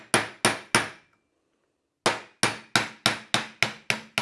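Ball-peen hammer striking a steel pin punch to drive the roll pin out of a Porsche 915 differential carrier: sharp metal-on-metal blows about three a second, in two runs with a pause of about a second between them.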